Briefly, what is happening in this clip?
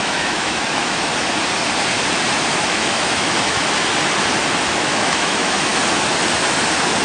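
Heavy surf breaking on the shore: a steady, dense rushing of waves.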